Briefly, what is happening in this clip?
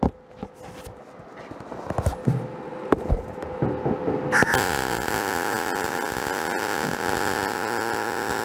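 MIG welder laying two short stitch welds on the thin sheet-metal roof of a 1951 Chevrolet truck.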